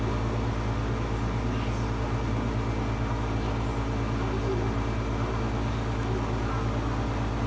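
Steady low machine hum, even in level, with a few faint steady tones in it.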